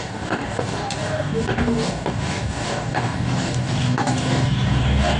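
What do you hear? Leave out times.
A butcher's cleaver chopping raw goat meat on a wooden log chopping block.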